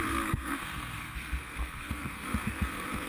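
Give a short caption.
Suzuki RM-Z450 four-stroke single-cylinder motocross bike being ridden hard over a rough dirt track, heard from a helmet camera. Its engine revs rise and fall with the throttle, over wind buffeting and frequent low thumps on the microphone.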